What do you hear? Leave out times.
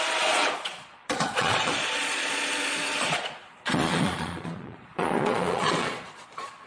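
Sheet metal duct pieces handled in a workshop: repeated knocks and clatter of the metal.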